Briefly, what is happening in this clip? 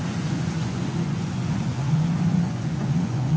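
Jet ski engines running out on the water.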